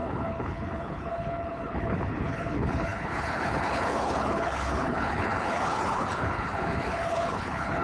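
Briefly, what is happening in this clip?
Outdoor warning siren sounding one steady, unbroken tone that slowly swells and fades, over wind noise and traffic passing on the highway.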